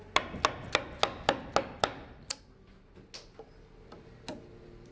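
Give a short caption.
A round wooden carver's mallet strikes a gouge, cutting chips from a block of wood.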